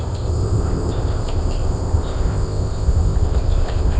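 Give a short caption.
Outdoor ambience of insects chirping and buzzing, with short chirps scattered through over a steady low rumble.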